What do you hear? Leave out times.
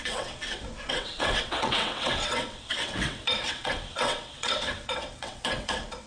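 A utensil stirring couscous in a small saucepan, scraping and clinking against the pan in irregular strokes.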